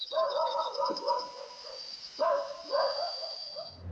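Rope swing creaking in slow, wavering strokes, loudest twice near the end, over a steady high chirring of night insects.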